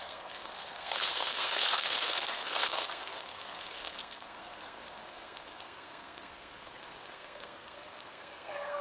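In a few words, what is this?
hunting dog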